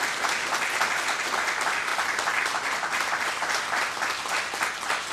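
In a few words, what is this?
crowd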